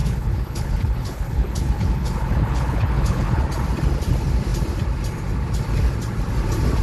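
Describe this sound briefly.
Steady road noise inside a car cruising on a highway: a low, even rumble of tyres, engine and wind.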